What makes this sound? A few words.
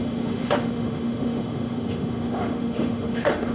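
engine parts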